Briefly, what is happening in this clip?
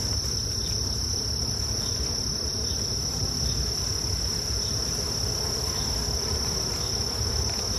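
Steady high-pitched trilling of night insects, a continuous chorus.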